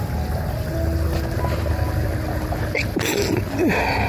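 A husky's muzzle splashing and snorting in pool water in one short burst about three seconds in, as it snaps at a beetle floating on the surface, over a faint steady background.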